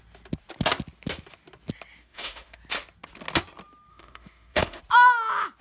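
A string of sharp clicks and knocks from Nerf foam-dart blasters firing and darts hitting, with a child's short yell about four and a half seconds in.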